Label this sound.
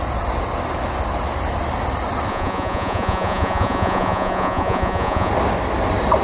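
freight train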